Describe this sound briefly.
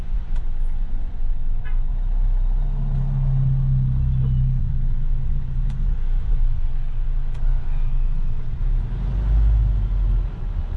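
Isuzu Elf NKR 55 microbus diesel engine running while driving, heard from inside the cab as a steady low drone.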